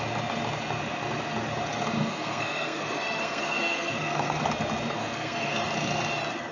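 Electric hand mixer running steadily with a faint whine, its beaters whipping cake batter in a glass bowl, then switched off near the end.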